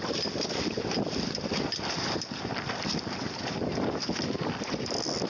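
Wind buffeting the microphone, over the rush and splash of water, heard from a small boat under way on the sea.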